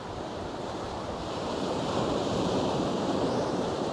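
Small sea waves washing in over a rocky shore: a steady rush of surf that swells about two seconds in and then eases off.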